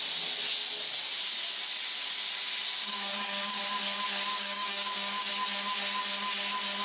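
Haas CNC mill's Iscar carbide high-feed cutter milling 1018 steel at over 11,000 rpm and about 700 inches a minute, throwing chips: a loud, steady cutting hiss. About three seconds in, a steady pitched hum with overtones joins it and holds.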